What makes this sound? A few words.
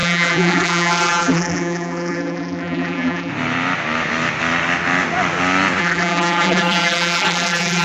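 dirt bike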